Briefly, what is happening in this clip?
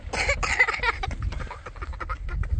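A series of short, rising animal cries, repeated at irregular intervals, with light handling clicks and rustling around them.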